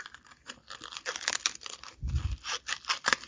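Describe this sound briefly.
Sheer organza drawstring pouch rustling and crinkling as fingers work it open.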